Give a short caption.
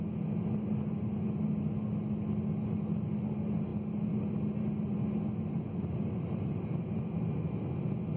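Cabin noise of an Embraer 190 jet airliner on takeoff and initial climb, heard from a window seat over the wing.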